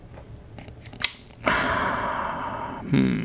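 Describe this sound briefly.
Hands working the slide of a Rock Island Armory 1911 longslide pistol that is still packed with factory grease: a sharp metal click.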